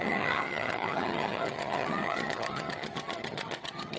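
Chatter and raised voices of a carnival crowd, several people at once with no clear words. Near the end a rapid run of even clicks, about seven a second, joins in.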